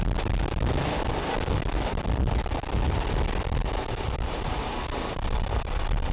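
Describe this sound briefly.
Airbus EC135 T2+ helicopter taking off and climbing overhead: its twin Turboméca Arrius 2B2 turboshaft engines and rotor running at full power, with a heavy low rumble and a steady high turbine whine.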